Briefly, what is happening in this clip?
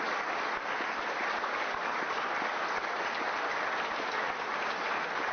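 Audience applauding: dense, steady clapping from a crowd that runs on without a break.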